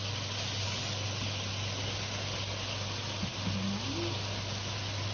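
Sliced eggplant sizzling in hot oil in a wok with sautéed garlic and onion: a steady hiss, with a low steady hum underneath.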